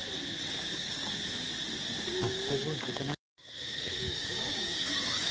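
Steady high-pitched drone of insects, with a brief total dropout about three seconds in, after which the drone returns a little louder.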